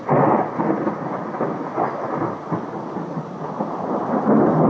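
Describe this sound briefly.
Thunder.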